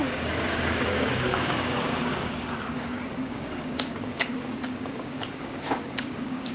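Mouth noises of a child chewing fried chicken wing: a few sharp wet smacks and clicks in the second half, over a steady low hum.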